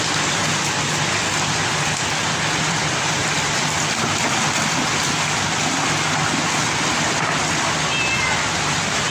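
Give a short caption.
Steady rushing of water at concrete tilapia ponds.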